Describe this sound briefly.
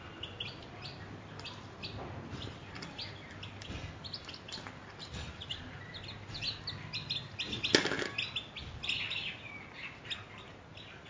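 Domestic chicken chicks peeping: many short high chirps.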